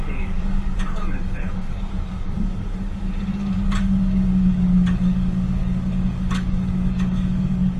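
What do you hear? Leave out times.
Tyne and Wear Metrocar running along the line, heard from inside: a steady low hum with scattered sharp clicks.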